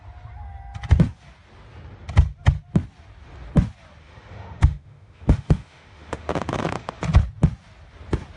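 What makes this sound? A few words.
fireworks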